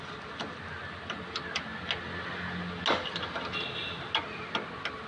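Scattered small metallic clicks and scrapes of a flat screwdriver pressing and turning a brake shoe hold-down spring retainer on a rear drum brake, freeing the shoe. One sharper click sounds about two and a half seconds in.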